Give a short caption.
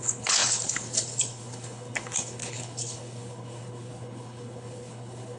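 Planner stickers handled and pressed onto a paper planner page.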